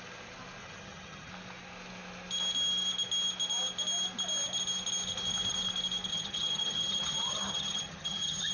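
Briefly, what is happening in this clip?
A small DC gear motor hums steadily as it turns the seismograph's paper drum.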